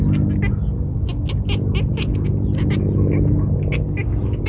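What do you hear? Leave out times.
A cat making a run of short, high chirping sounds, many in quick succession, over a steady low background hum.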